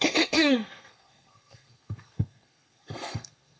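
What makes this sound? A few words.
cough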